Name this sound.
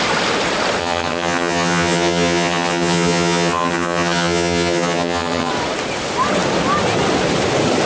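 waves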